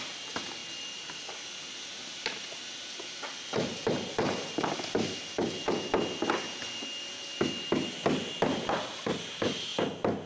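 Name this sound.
hammer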